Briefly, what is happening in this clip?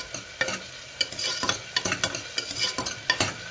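Spatula scraping and tapping against a pressure cooker as chopped tomato and onion are stirred and sautéed in hot oil, with a light sizzle of frying underneath.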